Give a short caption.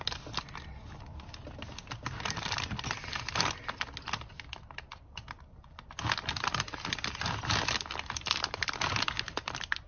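Clear plastic bag full of Lego bricks crinkling and rustling as fingers pinch and pull at it to get it open, with a fast run of small crackles and clicks.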